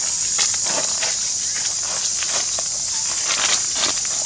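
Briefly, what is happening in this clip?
Light footsteps and rustles of macaques moving over dry leaf litter, heard as scattered soft ticks, over a steady high-pitched drone.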